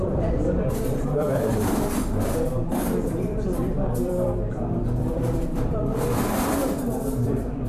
gasthaus lindbauer, linke brückenstr. 2, 4040 linz